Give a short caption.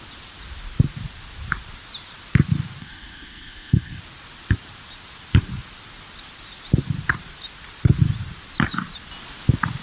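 A football being kicked, headed and caught back and forth: about a dozen short, sharp thuds at irregular intervals, some in quick pairs.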